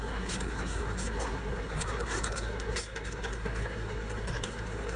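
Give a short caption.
Komatsu D20P bulldozer's diesel engine running steadily.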